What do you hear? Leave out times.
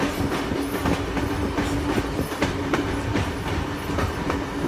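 Passenger carriages of a heritage train hauled by steam locomotive 3001 rolling along, heard from on board: wheels clicking over rail joints over a steady running hum.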